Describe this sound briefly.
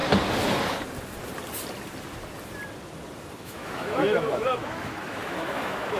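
Lake waves washing against a rocky shore.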